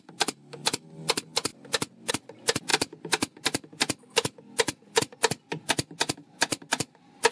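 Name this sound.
nail gun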